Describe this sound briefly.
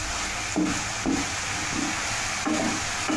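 Chopped vegetables, cabbage just added, sizzling in butter and oil on a medium flame while being stirred.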